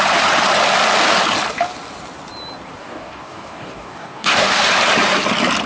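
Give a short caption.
Two bursts of rushing water.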